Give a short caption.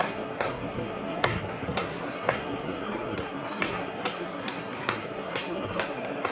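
A hammer striking nails into a wooden formwork plank.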